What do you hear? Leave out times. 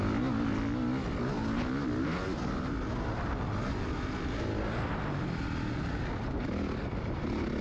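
Motocross dirt bike engine revving, its pitch climbing and dropping again and again with the throttle.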